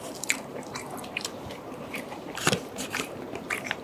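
Close-miked eating: a person chewing and biting food, with irregular crunchy clicks, the strongest a little past halfway through.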